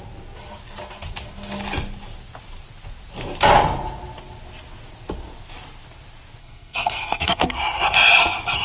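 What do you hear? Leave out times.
Split firewood being loaded into a steel wood stove's firebox: a few light knocks as logs are set in.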